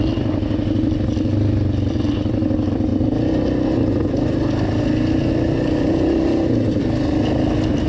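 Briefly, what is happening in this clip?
ATV engine running at a fairly steady speed while riding, with scattered knocks and rattles from the machine over rough ground.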